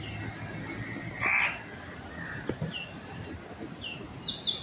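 Birds calling faintly: one short, harsh call about one and a half seconds in, and high, short chirps that fall in pitch, coming in a quick run near the end.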